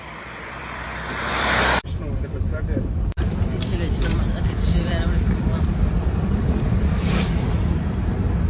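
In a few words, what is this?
car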